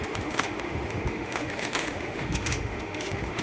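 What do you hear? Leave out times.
Plastic courier mailer being slit with a utility knife and torn open by hand: irregular crinkling and rustling of the plastic wrapping.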